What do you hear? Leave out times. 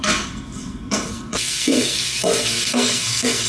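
A wooden spoon knocking and scraping in a nonstick pan of shrimp and vegetables, first in scattered taps.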